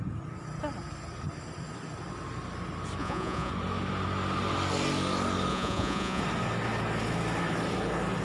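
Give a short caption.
Street traffic.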